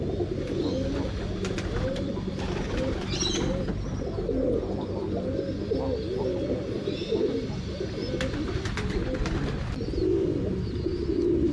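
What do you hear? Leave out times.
Domestic pigeons cooing, several birds at once in a continuous, overlapping chorus.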